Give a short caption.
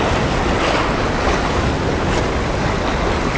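Surf breaking and washing against granite jetty rocks, with wind buffeting the microphone.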